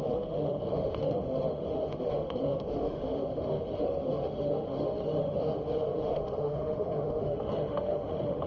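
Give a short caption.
Steady ride noise from a bicycle-mounted camera rolling along a paved path: tyre rumble and wind on the microphone.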